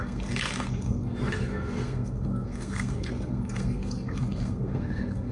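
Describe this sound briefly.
Crisp hard-shell taco being bitten and chewed: faint crunching.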